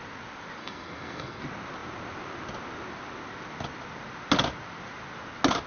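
Two sharp clicks about a second apart over steady background hiss.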